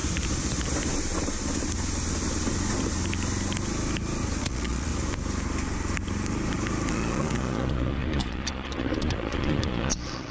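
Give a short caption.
Motorcycle engine running at low speed over a rough, rocky dirt trail.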